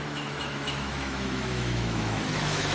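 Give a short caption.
A motor vehicle's engine running close by.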